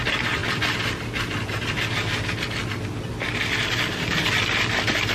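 Grated cheese being shaken from a plastic packet over bowls of pasta: two bouts of soft, fine rustling hiss, the second starting about three seconds in.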